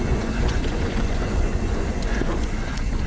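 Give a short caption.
A mountain bike rolling fast along a dirt forest singletrack: steady wind noise on the microphone over the tyres on the trail, with frequent small knocks and rattles from the bike.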